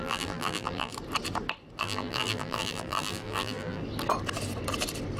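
Kitchen knife slicing green herb leaves on a wooden cutting board: quick, irregular taps of the blade against the board, with one louder knock about four seconds in.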